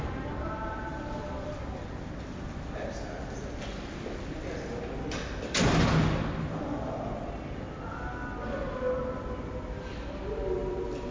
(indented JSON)
{
  "title": "Gesundbrunnencenter - Parkdeck",
  "date": "2009-03-18 20:10:00",
  "description": "18.03.2009 20:10 parking deck, closing time, tristesse, drabness ...",
  "latitude": "52.55",
  "longitude": "13.39",
  "altitude": "47",
  "timezone": "Europe/Berlin"
}